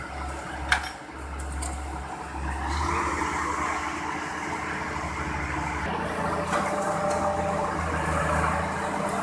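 Combine harvesters running steadily in a wheat field, engine and threshing machinery together, with one sharp click about half a second in.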